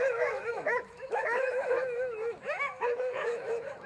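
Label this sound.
dog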